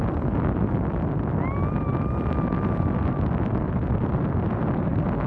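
Wind buffeting the microphone over the steady rush of a boat under way across choppy water. About one and a half seconds in, a thin whistle-like tone rises briefly and holds level for under two seconds.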